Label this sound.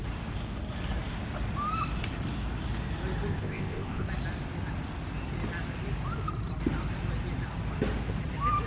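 animal call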